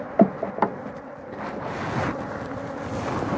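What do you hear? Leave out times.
A mass of honey bees (Apis mellifera) buzzing in a steady hum around an opened hive.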